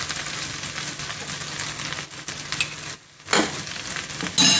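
Sliced onions and tomatoes sizzling in oil in a nonstick pan while a steel spoon stirs them, with ginger-garlic paste just added. The hiss breaks off briefly a little after three seconds, then sharp clacks of the spoon against the pan come near the end.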